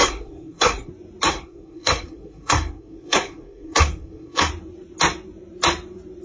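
Mechanical pyramid-shaped metronome ticking steadily, a little under two sharp ticks a second.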